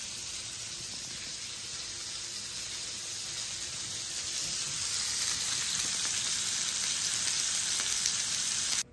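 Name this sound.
frying food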